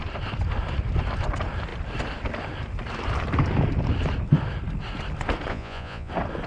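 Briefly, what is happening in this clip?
Wind rushing over the microphone while an electric mountain bike runs down a rough trail, its tyres and frame giving off a constant clatter of knocks.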